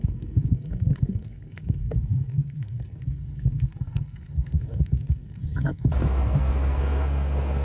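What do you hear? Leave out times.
Sea water sloshing and gurgling around a camera held at the surface while snorkeling, heard as irregular muffled rumbling with scattered clicks.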